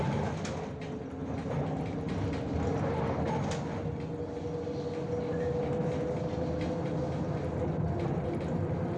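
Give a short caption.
Interior running noise of a MAZ 105 articulated city bus under way.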